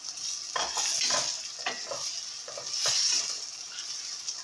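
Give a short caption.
Chopped green pepper and carrots frying in butter with onions and tomatoes in a stainless steel pan: a steady sizzle that swells as a wooden spoon stirs and scrapes them round.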